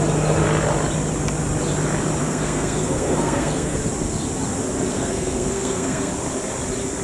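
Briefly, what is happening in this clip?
Mexican Navy military helicopter with a five-blade main rotor flying overhead. Its rotor and turbine drone is steady.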